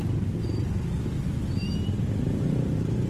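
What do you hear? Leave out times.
Heavy mixed traffic crossing the tracks, mostly small motorcycle and scooter engines running and pulling away, with a car and a truck among them, making a steady dense engine drone. Small high chirps come through now and then.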